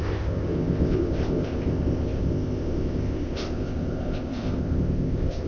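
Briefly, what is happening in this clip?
Loud, close-up heavy traffic in a jam: the engines of a truck and the surrounding cars running, over a deep steady rumble.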